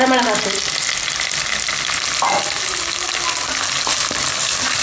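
Onions, green chillies and whole spices sizzling and crackling in hot oil in a pressure cooker as red chilli powder and biryani masala go in, then stirred with a utensil, with a few sharp clicks about four seconds in.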